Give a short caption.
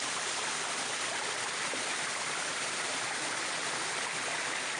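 Shallow forest stream running over stones, a steady trickling flow.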